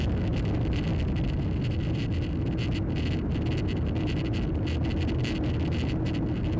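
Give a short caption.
Cabin noise of a Boeing 737-800 climbing out: a loud, steady rumble of the CFM56 engines and airflow, recorded heavy and distorted by a camera suction-cupped to the cabin window.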